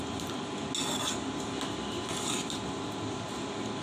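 Steel ladle scraping and clinking against a stainless steel bowl while stirring a thin semolina batter, with a few sharper clinks about a second in and again midway.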